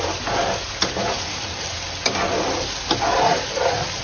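A slotted metal spatula stirring and scraping minced mutton keema round a non-stick kadai while it sizzles in oil during the bhuna (dry-frying) stage, with four sharp taps of the spatula against the pan.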